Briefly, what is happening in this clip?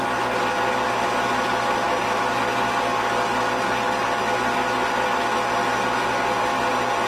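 Steady mechanical whir with a constant hum, holding an even level without change.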